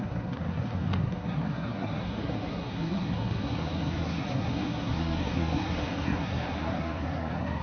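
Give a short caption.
Toyota 1KZ-TE 3.0-litre four-cylinder turbo diesel idling steadily.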